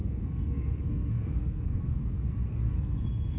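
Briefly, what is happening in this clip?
Steady low rumble inside the cabin of a petrol Maruti Brezza on the move: road and engine noise while driving.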